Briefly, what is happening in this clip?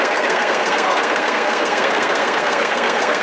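ChTZ crawler tractor's engine idling with a steady, fast knock, exhausting through a vertical stack whose hinged rain flap flutters open with the exhaust pulses.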